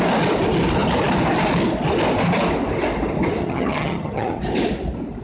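R160 Siemens subway train pulling out of the station, its rumble and wheel clatter loud as the last cars pass, then fading from about three and a half seconds in as the train goes off down the tunnel.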